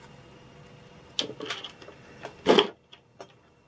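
Small plastic gears and a plastic gearbox housing being handled and fitted by hand: a few light clicks, then one louder knock a little before three seconds in.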